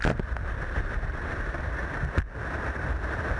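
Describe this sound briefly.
Rushing white water below a river weir, heard from a camera on a kayak's bow, with four louder surges as the foaming water breaks over the camera.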